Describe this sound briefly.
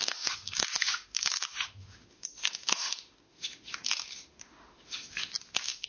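Thick red slime being stretched, folded and pressed by hand, giving runs of wet clicking and crackling.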